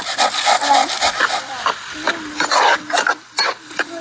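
A kitchen utensil scraping rhythmically inside a cooking pot, about five strokes a second. About halfway through it changes to slower, louder scrapes of a wooden spatula stirring food in a pan, over a steady low hum.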